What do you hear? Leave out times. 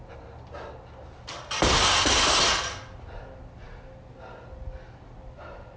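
A 135 lb barbell loaded with rubber bumper plates is dropped onto rubber gym mats.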